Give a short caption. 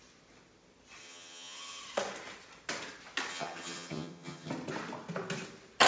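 Homemade Rube Goldberg machine of cardboard ramps running: scattered knocks and rolling clicks.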